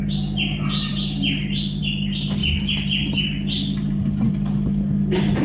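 Parakeet giving a rapid run of about a dozen short, harsh calls, about three a second, each dropping in pitch. A brief rustling burst follows near the end.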